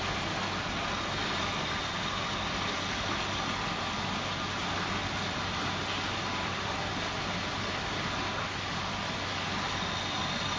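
Steady rush of water pouring from an inlet pipe into a crowded koi tank, with a low steady hum underneath.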